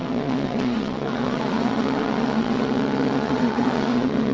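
Four-wheel-drive competition truck's engine revving hard and held at high revs, dipping briefly about a second in, then starting to drop off at the end.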